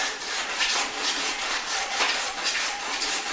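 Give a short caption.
Hand-polishing a thin metal rod of a stone sculpture's support with a strip of polishing material worked rapidly back and forth: a dense, scratchy rubbing to re-shine the metal.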